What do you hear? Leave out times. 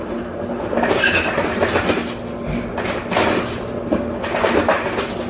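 Ice cubes being scooped and rattling into a container: a run of irregular clattering rattles and knocks.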